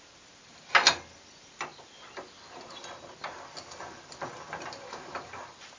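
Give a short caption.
Steel parts handled in a bench vise: sharp metal clinks.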